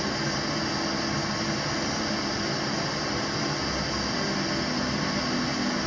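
Gas burner hissing steadily as it heats a glass beaker of gold chloride solution.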